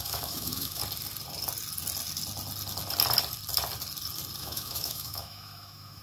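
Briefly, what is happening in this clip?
Battery-powered interactive cat toy running.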